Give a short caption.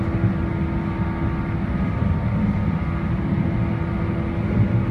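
Running noise inside a JR West 117 series electric train, heard in a motor car (MoHa 117-309). The wheels rumble steadily on the rails, with a hum of several held tones from the running gear as the train keeps an even speed.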